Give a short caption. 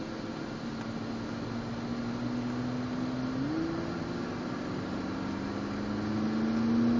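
McLaren sports car's engine heard from inside the cabin while lapping a race track. Its pitch climbs under throttle and jumps or drops sharply at gear changes.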